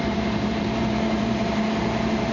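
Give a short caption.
Fundex F3500 CFA piling rig running under load, a steady engine and hydraulic drone while the 1500 mm auger turns.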